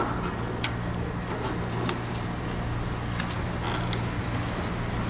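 Air conditioner capacitor terminals and wire connectors being handled by gloved hands: a few faint, irregularly spaced clicks as connectors are fitted back on. A steady low hum sits underneath.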